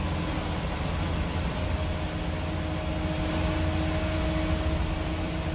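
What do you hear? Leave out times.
Scania L94UB single-deck bus's rear-mounted diesel engine heard from inside the saloon, working hard on the move with a steady, loud drone and road noise. A higher whine sits over the drone and drops out and returns a few times.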